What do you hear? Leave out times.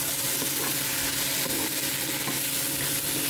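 Sliced mushrooms sizzling in butter in a non-stick frying pan while a wooden spatula stirs and scrapes them.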